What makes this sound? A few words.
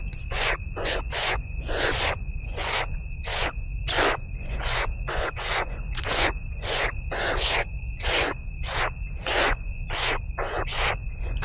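owl chick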